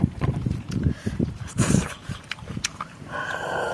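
Someone eating grilled snails up close: wet mouth and chewing noises with small clicks of shell and skewer, then about three seconds in a long, loud slurp as a snail is sucked out of its shell.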